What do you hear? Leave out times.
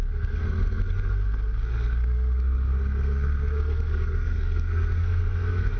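Mk3 Volkswagen Golf on the move, heard from a camera on its flank: heavy wind buffeting on the microphone, caused by the roof racks, over engine and road noise.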